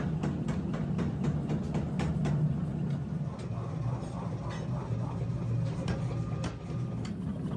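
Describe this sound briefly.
Mechanical power hammer forging a red-hot steel pickaxe head: rapid, evenly spaced blows over the steady hum of the hammer's motor.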